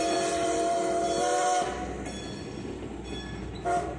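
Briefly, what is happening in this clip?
Steam whistle of ex-Great Western 2-10-0 locomotive #90 blowing long, long, short, long, the grade-crossing signal, as the locomotive pulls out. After the last blast its passenger coaches roll past, wheels clicking over the rail joints, fading as the train moves away.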